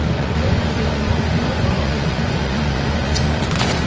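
Steady low background rumble with faint, indistinct voices, and a few short clicks late on.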